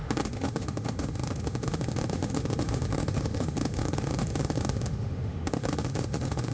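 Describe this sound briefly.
Finale barrage of aerial fireworks: shells bursting in rapid succession, with many overlapping bangs and crackling.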